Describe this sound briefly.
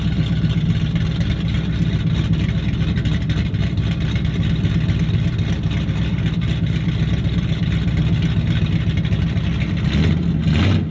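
Classic Plymouth muscle car's engine idling loud through its dual exhaust.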